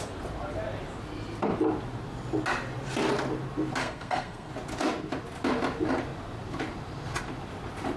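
Duoetto MK2 water heater being set onto its wall mounting brackets and its straps handled: a series of irregular knocks, clicks and rattles of the casing and fittings.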